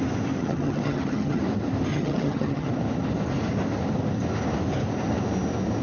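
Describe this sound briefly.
Staten Island Railway R44 subway car running along the track, heard from inside the car: a steady rolling noise of wheels on rail.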